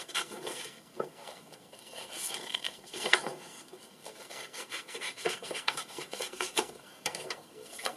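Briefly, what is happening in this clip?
Scissors snipping through printed cardstock in quick runs of short cuts. Between the runs, the card rustles and rubs as it is turned in the hand.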